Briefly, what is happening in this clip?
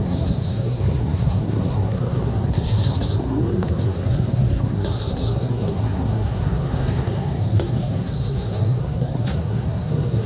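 Insects chirping in pulsed, high trills that come and go, over a steady low rumble.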